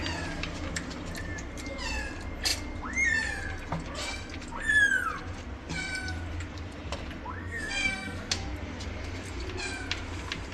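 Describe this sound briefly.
Six-week-old kittens mewing.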